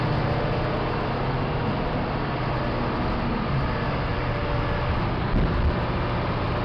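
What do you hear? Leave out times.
Caterpillar 5130B hydraulic mining shovel's diesel engine running loud and steady under load, its pitch and level shifting as the boom and bucket move and the upper structure swings. A thin whine sits above the engine.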